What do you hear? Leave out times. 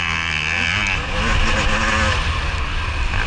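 Yamaha YZ250 two-stroke motocross engine heard close on the bike, revving hard up and down through the gears while racing. The throttle is chopped off briefly a few times before the revs climb again.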